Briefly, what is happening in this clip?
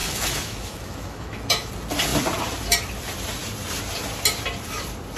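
Scattered light clicks and knocks of electric grill parts being unpacked and handled, with rustling of plastic packaging.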